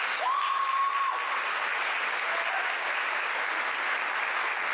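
Theatre audience applauding. About half a second in, a loud whistle rises and holds for about a second over the clapping.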